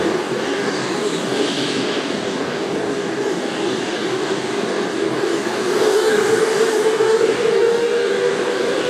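Go-karts running around an indoor track: a steady motor whine with a hiss above it, cutting out for a moment just after the start and growing louder about five and a half seconds in as karts pass close.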